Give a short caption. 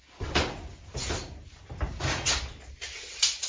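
Irregular knocks and clunks of tools and hardware being handled during building work.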